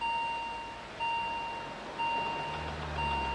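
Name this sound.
level crossing bell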